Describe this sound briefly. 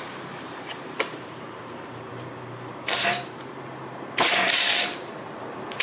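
MIG welder arcing in three short bursts of hiss.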